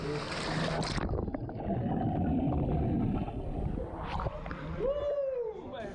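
Water splashing as a man ducks himself under in a hydrotherapy plunge pool, then muffled churning and bubbling with the microphone under water, the high end cut off suddenly about a second in.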